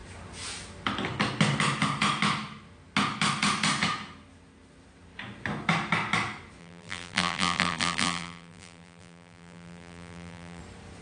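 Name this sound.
ratchet wrench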